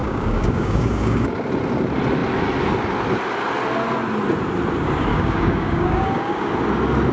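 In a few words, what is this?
dump truck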